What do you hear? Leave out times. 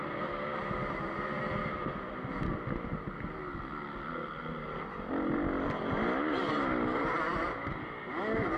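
2014 Honda CRF250's single-cylinder four-stroke engine, heard close up from on board, revving hard under race riding, its pitch rising and falling continuously, with several louder surges.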